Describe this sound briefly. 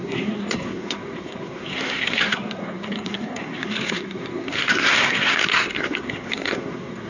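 Spinach being chopped on a boti, a curved blade fixed in a wooden base.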